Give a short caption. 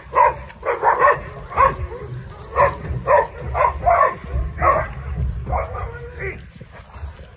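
Charolais-cross calves calling.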